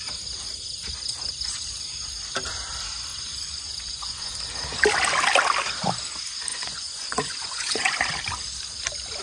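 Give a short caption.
Water sloshing and splashing in a few short bouts, with small knocks, over a steady chorus of chirring crickets.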